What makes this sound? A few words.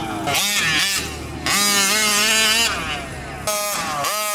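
RC car engine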